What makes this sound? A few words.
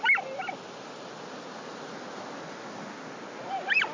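dog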